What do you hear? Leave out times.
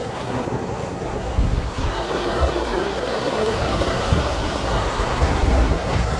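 Sea waves breaking and washing over rocks, with wind buffeting the microphone.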